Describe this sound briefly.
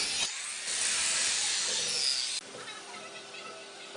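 Maktec handheld circular saw cutting shallow grooves across a hardwood stair tread in a series of passes. The blade's whine dips and recovers as it bites, and each pass cuts off abruptly.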